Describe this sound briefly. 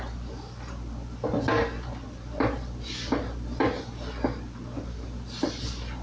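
A skillet being washed in a stainless steel sink, knocking and clattering against the sink and faucet in a string of sharp, irregular knocks.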